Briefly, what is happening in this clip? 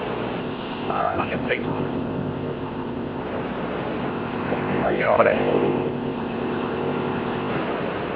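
A steady engine drone at one unchanging pitch.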